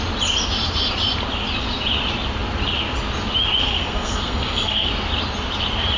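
Several songbirds chirping and singing in overlapping short phrases, over a low steady background rumble.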